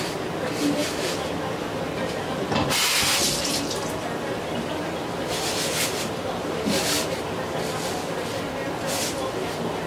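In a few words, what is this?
water tap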